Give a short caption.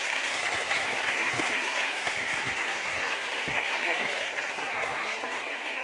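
Audience applauding in a large auditorium.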